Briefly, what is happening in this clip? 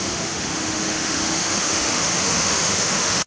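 Steady rushing of fast-flowing water, a dense hiss with no tones in it, changing abruptly in level and tone several times.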